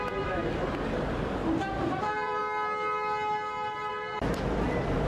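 Car horn: a blast tailing off just at the start, then a steady two-note blast held for about two seconds that stops abruptly.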